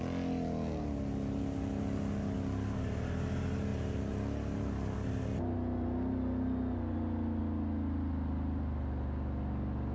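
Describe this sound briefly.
Can-Am Renegade 1000 ATV's V-twin engine through an SLG Welding aftermarket exhaust, deep and loud, revving up and down under throttle. Several abrupt cuts between takes.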